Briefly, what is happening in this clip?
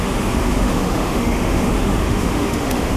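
Steady rushing roar of water pouring over a dam spillway.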